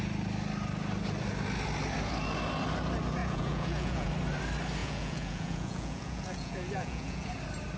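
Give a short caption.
A motor vehicle engine running steadily with a low rumble, with faint voices in the background.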